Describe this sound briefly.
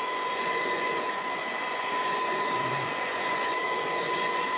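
Stick vacuum cleaner running steadily on its highest power setting: a rush of air with a steady high motor whine.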